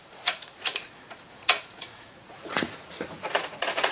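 Irregular metallic clicks and clinks of hand tools and sockets on the cylinder head bolts of a Ford Model T engine, a sharp click every half second or so, coming quicker in the second half.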